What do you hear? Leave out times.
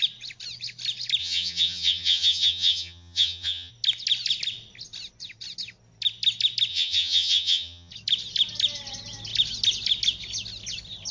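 Bar-winged prinia (ciblek) singing.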